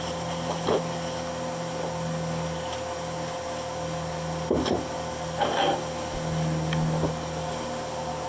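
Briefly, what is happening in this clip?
Steady electrical hum with a few short, sharp clicks.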